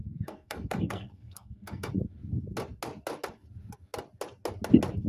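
Hammer tapping the flashing skirt of a whirlybird roof vent down onto roof tiles to make it conform to their shape: a run of short, irregular taps, about three a second.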